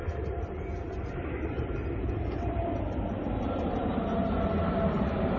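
Jet airliner passing low overhead: a deep, steady rumble that grows steadily louder.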